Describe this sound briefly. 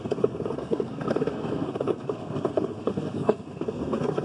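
Hard plastic wheels of a push-along ride-on toy car rolling over a rough concrete path.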